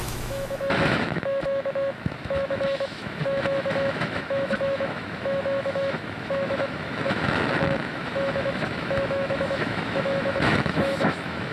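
Morse code: a steady mid-pitched tone keyed on and off in dots and dashes. Three short bursts of noise break in about half a second in, around the middle and near the end.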